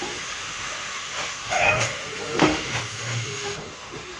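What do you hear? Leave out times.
Onion, tomato and spice masala with curd sizzling in oil in a steel pan, stirred and scraped with a silicone spatula, with a few light scrapes against the pan. The masala is being fried down until its oil separates.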